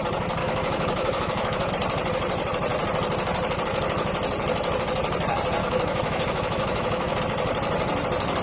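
Honda Supra 125's single-cylinder four-stroke engine running steadily with a very rough, rapid mechanical rattle. The owner suspects a broken cam chain tensioner.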